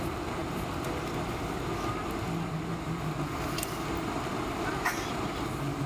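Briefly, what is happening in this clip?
Boeing 747 jet engines and rolling noise heard inside the cabin as the airliner slows on the runway after touchdown, spoilers up: a loud, steady rumble with a few short rattles.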